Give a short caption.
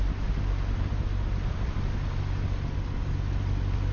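Boat taxi's engine running steadily, heard from on board as a constant low drone.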